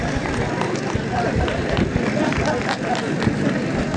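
A man's voice amplified through a microphone and PA system, speaking, with steady outdoor background noise underneath.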